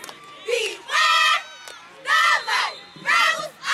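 Cheerleaders shouting a chant together in unison, a series of loud shouted calls about half a second each, coming roughly once a second.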